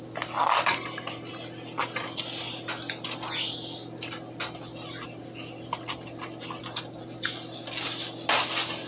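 Eating at a table: a metal fork clicking and scraping on a plate, with chewing and mouth sounds, over a steady low electrical hum. A short louder mouth or voice sound comes about half a second in and again near the end.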